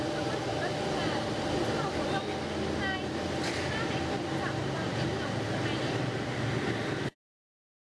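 A woman talking over a steady rumble of road traffic. The sound cuts out suddenly a little after seven seconds in.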